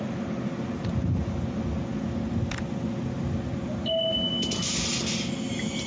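Elizabeth Line Class 345 electric train standing at the platform with a steady low rumble and hum. About four seconds in, a short high beep sounds. A hiss and a steady high whine then rise as the train starts to move off.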